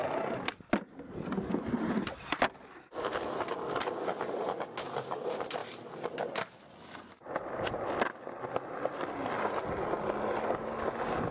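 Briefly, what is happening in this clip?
Skateboard wheels rolling over pavement and wooden boards, broken by sharp clacks of tail pops, landings and board impacts. The sound cuts off and restarts abruptly many times.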